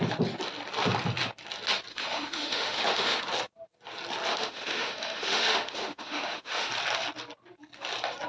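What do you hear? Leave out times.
Packaging crinkling and rustling in irregular bursts as a parcel is handled and opened.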